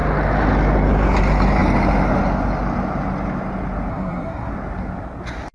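A motor vehicle passing on the street. Its engine and road noise swell to a peak about one and a half seconds in, then fade, and the sound cuts off abruptly near the end.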